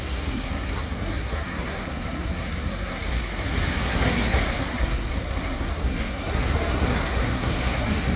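Small, shin-high surf breaking and washing up a sand beach, with a steady low wind rumble on the microphone; a wave rush swells about three and a half seconds in.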